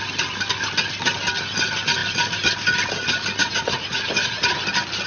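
Wire whisk stirring a cream sauce in a small pan: rapid, steady metal scraping and ticking against the pan.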